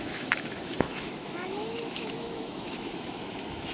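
Steady rush of a river running over a pebbly bank, with two sharp clicks about half a second and a second in.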